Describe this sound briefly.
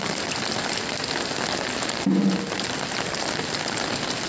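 Steady heavy rain falling on a wet paved parade ground.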